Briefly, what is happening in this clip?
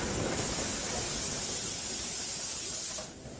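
Freight wagons of a heritage train rolling past at close range, their wheels clattering and rumbling over the rail joints.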